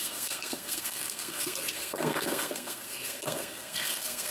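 Plastic bubble wrap crinkling and crackling as a wrapped radio is handled over a cardboard box, with a loud burst of rustling about two seconds in and a shorter one about a second later.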